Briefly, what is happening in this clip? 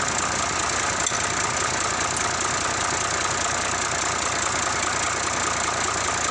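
Mitsubishi Fuso 6D14 inline-six diesel engine idling steadily while its injector nozzles are checked and adjusted one by one. The engine blows white smoke when revved, which the mechanic puts down to a faulty injector nozzle.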